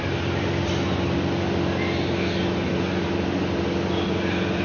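Steady mechanical hum with a constant low tone and even background noise, unchanging throughout.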